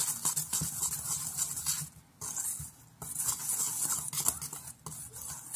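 A whisk stirring a dry flour-and-spice mix in a mixing bowl: a quick, scratchy swishing, with two brief pauses about halfway through.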